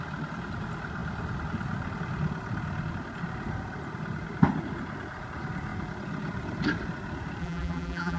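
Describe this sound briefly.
Kubota farm tractor's diesel engine running steadily as it drives off towing a trailer, growing slowly fainter.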